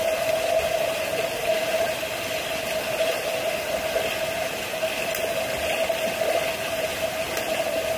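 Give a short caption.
Underwater swimming-pool ambience picked up through a submerged camera's housing: a steady hum and hiss.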